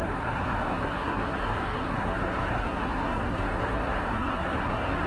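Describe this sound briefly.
Steady road noise of a car cruising on a wet sealed road: engine and tyre noise at an even level, heard from inside the cabin.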